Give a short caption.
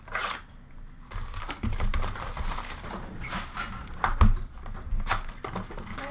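Hockey card packs being torn open and handled: wrappers crinkling and tearing, with irregular clicks and taps of cards being sorted.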